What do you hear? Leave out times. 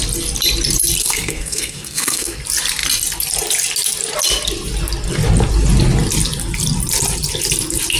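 Tap water running into a bathroom sink while a cloth scrubs the basin, with irregular splashes and small knocks.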